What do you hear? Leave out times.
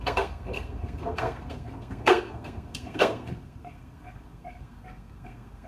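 Bosch Serie 8 front-loading washing machine tumbling its load.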